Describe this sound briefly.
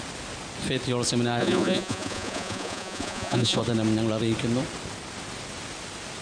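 A man speaking into a handheld microphone in three short phrases with pauses between them, and a steady hiss underneath throughout.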